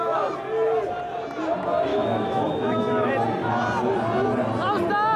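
Arena crowd voices: several people calling out at once over a background of chatter, with shouts rising and falling throughout.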